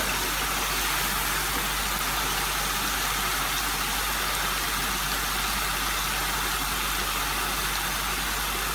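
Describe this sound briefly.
Plain-flour dough pastries deep-frying in hot oil: a steady sizzle.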